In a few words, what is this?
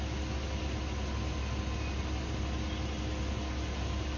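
motor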